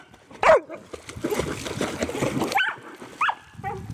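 A dog barking: two loud, sharp barks in the first second, then three shorter barks in the second half.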